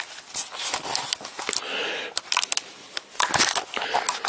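Handling noise close to a camera's microphone: irregular rustling and crinkling with scattered sharp clicks and taps, and a brief hiss around one and a half seconds in.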